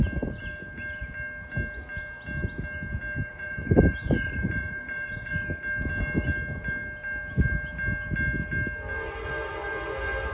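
Railroad grade-crossing bell ringing rapidly and steadily as the crossing gates lower for an approaching train, with scattered low thumps. About nine seconds in, a train horn sounds for about a second and a half.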